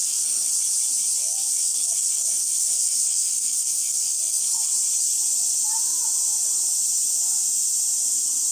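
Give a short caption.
A steady, high-pitched insect chorus of crickets or cicadas runs without a break, with faint voices murmuring underneath.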